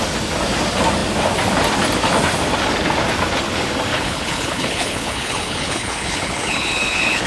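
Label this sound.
steam train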